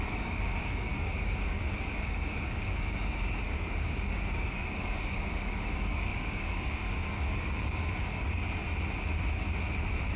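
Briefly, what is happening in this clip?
Jump plane's engine running and wind rushing past the open door, a steady noise heard from inside the cabin.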